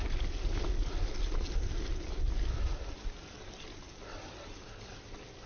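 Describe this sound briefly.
Gravel bike tyres rolling over wet dirt, gravel and leaves, a steady crackling hiss.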